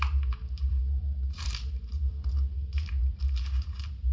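Small screws and metal parts rattling and clicking in a plastic box as a hand rummages through it, with one longer rustle just under two seconds in, over a steady low hum.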